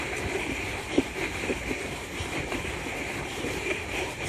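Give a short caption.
Steady mechanical rumble and rattle with a constant high hum and scattered sharp knocks.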